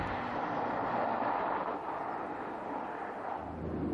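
Porsche Panamera 4 E-Hybrid Sport Turismo driving along a road: mostly tyre and wind noise with no distinct engine note, swelling slightly and then easing, with a low rumble coming in near the end.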